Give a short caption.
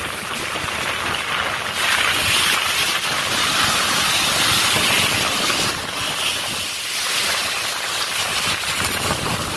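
Small waves breaking and washing up a sandy beach, swelling and easing several times, with wind buffeting the microphone.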